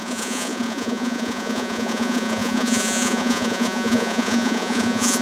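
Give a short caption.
Microwave oven running with a steady electrical hum, with a few short, high hissing noises over it.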